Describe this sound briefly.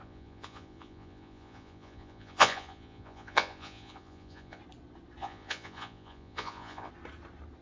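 Cardboard box and plastic packaging being handled and pulled apart: scattered clicks, taps and rustles.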